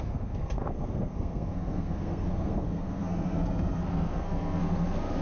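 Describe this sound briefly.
Steady low hum of a moored ferry's onboard machinery, with wind buffeting the microphone.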